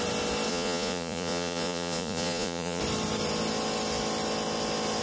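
Sun Joe pressure washer running steadily while its wand sprays water onto a truck: an even pump-and-motor hum under the hiss of the spray.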